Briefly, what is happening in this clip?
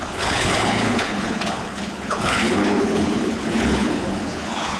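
Porsche Cayman GT4's 3.8-litre flat-six running through an Innotech Performance Exhaust as the car manoeuvres at low speed.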